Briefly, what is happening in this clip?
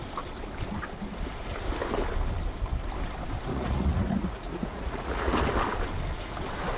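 Small sea waves washing against shoreline rocks, with wind rumbling on the microphone; the wash swells up several times.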